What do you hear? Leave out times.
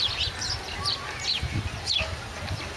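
Many small birds chirping at once.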